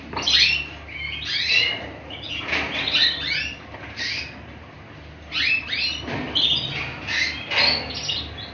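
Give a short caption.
Many caged domestic canaries chirping and calling, short bright chirps and trills overlapping one another.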